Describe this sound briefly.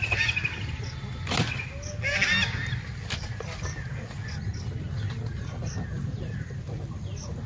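Taro stalks being picked by hand.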